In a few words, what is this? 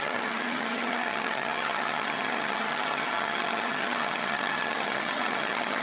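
crane truck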